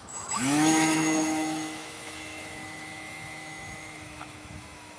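Brushless electric motor and propeller of a small foam RC plane (Turnigy 2830, 1100 kV, turning a 9x5 prop) spinning up sharply about half a second in at a hand launch. It settles into a steady high whine, loudest just after it starts, then quieter as the plane climbs away.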